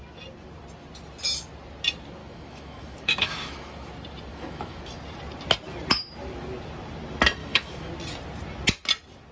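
Irregular metallic clanks and clinks as a long flat steel blade is shifted about and set down on the power hammer's lower die, about ten sharp knocks at uneven intervals, some with a brief ring.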